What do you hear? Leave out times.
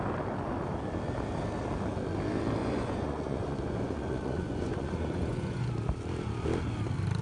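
Small dirt bike engines running on the move: a steady low engine note throughout.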